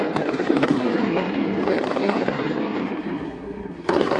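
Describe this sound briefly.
Fireworks display: aerial shells bursting overhead with dense, continuous crackling. About five sudden loud bangs each swell the racket, and it fades off between them.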